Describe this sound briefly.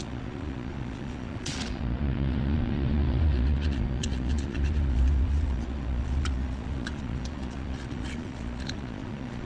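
Scattered light metal clicks and taps as the parts of a power steering control valve are unscrewed and worked loose by hand, over a steady low hum.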